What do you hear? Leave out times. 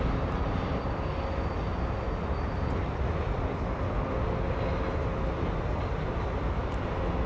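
Diesel-hauled freight train rolling across a bridge: a steady rumble of wheels and cars.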